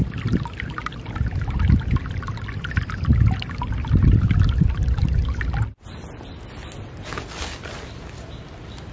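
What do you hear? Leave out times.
Shallow stream water trickling and babbling over a sandy, stony bed, with many small splashes and some low rumble.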